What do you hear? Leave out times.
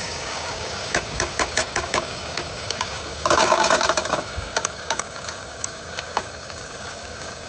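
A pot of meat and greens cooking with a steady hiss while a spatula stirs it, scraping and knocking against the pot.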